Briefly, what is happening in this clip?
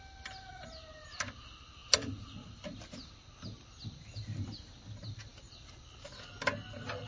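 A rooster crowing several times, with scattered sharp clinks and knocks of hand tools on metal.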